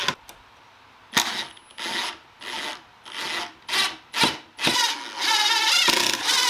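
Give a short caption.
Cordless drill driving pocket-hole screws into plywood: a few short trigger pulls.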